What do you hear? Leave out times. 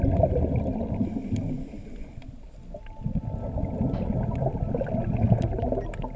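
Scuba regulator exhaust bubbles heard underwater through the camera's housing: a muffled bubbling rush in two long exhalations.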